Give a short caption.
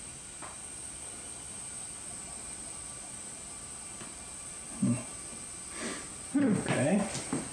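A steady high-pitched hiss that does not change, with a few faint taps.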